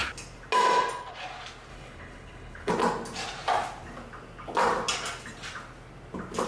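Kitchen clatter of a metal cooking pot on a stone countertop as cut potatoes are put into it: about five separate knocks, the first about a second in with a short metallic ring.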